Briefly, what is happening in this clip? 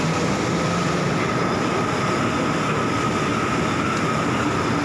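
Steady, loud machinery din of a steel plant's continuous casting bay: a dense mechanical rumble with one constant high tone running through it.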